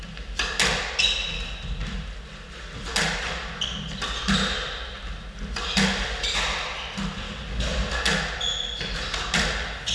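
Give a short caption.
Squash rally.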